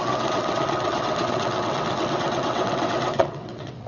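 Bernina sewing machine running steadily as it straight-stitches along a folded fabric edge with an edge-stitch foot. It picks up speed at the start and stops shortly before the end.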